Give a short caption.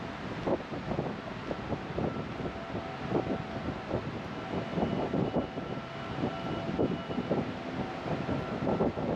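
Wind buffeting the microphone in uneven gusts.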